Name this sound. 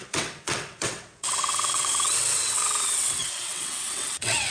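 hammer and drill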